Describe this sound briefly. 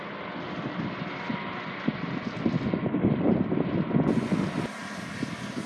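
Aerial fire truck's engine and water pump running at a steady speed to feed the platform nozzle's water stream.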